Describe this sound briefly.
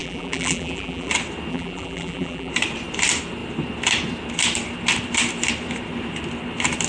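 Plastic 3x3 Rubik's cube being turned by hand, its layers clicking as they snap round.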